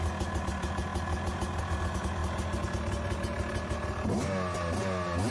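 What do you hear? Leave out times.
Two-stroke motocross bike engine idling with a rapid popping crackle.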